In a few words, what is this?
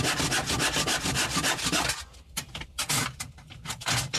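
hand saw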